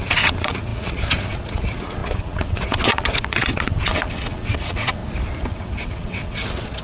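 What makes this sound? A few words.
wiring connector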